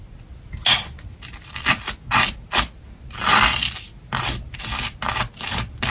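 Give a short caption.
A sharp click.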